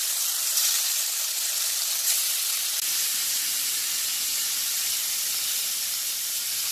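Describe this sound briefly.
Marinated chicken leg pieces sizzling steadily in hot butter in a metal kadai.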